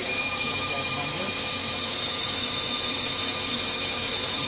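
Cincinnati-Milacron Arrow 1000 CNC vertical machining centre spindle running unloaded at about 5,600 RPM (4,500 commanded with the spindle override at 125%). Its rising whine levels off just as it begins, then holds as a steady high whine of several pitches over a hiss.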